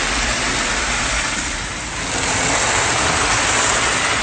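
Marx 7-inch tin toy freight train with a steam locomotive and four-wheel cars running at speed on three-rail track, a steady whirr and clatter of motor and wheels. It grows louder about three seconds in as the train passes close.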